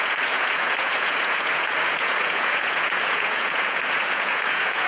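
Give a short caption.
Audience applauding steadily.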